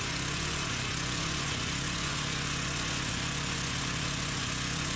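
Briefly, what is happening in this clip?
Small single-cylinder Suzuki 2 hp edger engine running on a swapped-in Briggs & Stratton carburetor, its speed rising and falling repeatedly as it surges. The surge comes from a makeshift throttle hookup that is not yet set right.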